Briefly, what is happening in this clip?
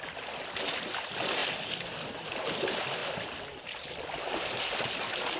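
African elephants wading and splashing in a shallow waterhole.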